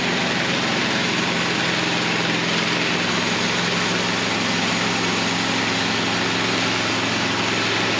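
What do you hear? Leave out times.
MechMaxx SM-26 band sawmill running under throttle, its 420 cc, 15 hp gas engine driving the band blade steadily through a log.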